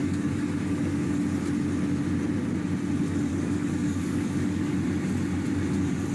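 Kubota PRO75G rice combine harvester running steadily, its 75-horsepower four-cylinder engine giving an even drone with a strong, constant hum.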